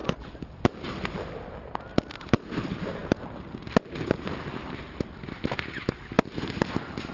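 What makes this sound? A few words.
fireworks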